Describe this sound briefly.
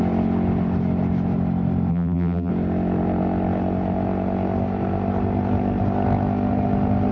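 Yamaha XSR155's single-cylinder engine running under way, with wind noise on the helmet-mounted microphone.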